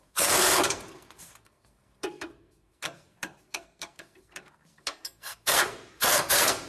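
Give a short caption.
Pneumatic impact wrench hammering bumper-bracket bolts tight into the truck frame, in many short bursts of rapid rattling with brief pauses between them.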